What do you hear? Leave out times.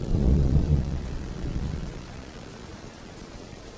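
Ambient storm sound.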